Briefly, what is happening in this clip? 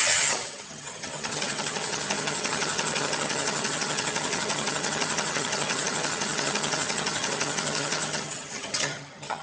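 GLK700-6040 computer-controlled industrial pattern sewing machine stitching at a fast, even rate.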